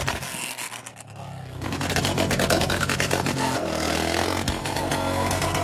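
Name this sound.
motorcycle engine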